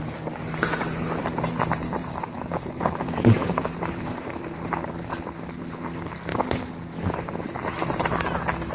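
Birch campfire crackling under a cooking pot, with small pops throughout and two sharper cracks, about three and six and a half seconds in.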